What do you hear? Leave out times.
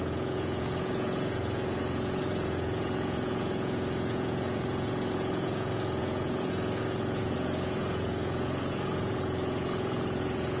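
Small outrigger fishing boat's gasoline engine running steadily at cruising speed, a constant drone with one strong unchanging tone, over the hiss of water splashing off the hull.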